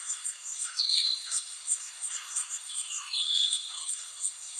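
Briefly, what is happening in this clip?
Ambient forest soundscape: a steady, fast-pulsing high insect chorus.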